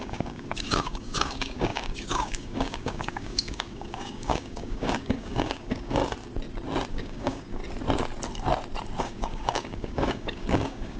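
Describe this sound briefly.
Crushed matcha ice being bitten and chewed, a dense run of hard, rapid crunches one after another.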